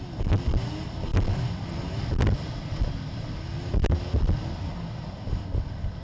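Yamaha snowmobile running under throttle on a bumpy trail, heard from onboard: engine pitch rising and falling, with a rough rumble and sharp knocks every second or so as the sled hits bumps.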